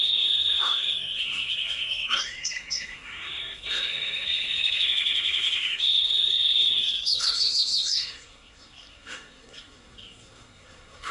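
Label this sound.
songbird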